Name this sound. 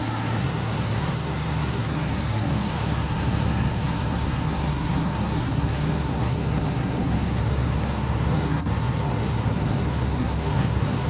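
car engine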